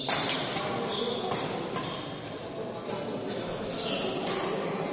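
Badminton rally: a sharp racket strike on the shuttlecock just after the start, then short high squeaks of shoes on the court a few times, over a steady murmur of spectators' voices.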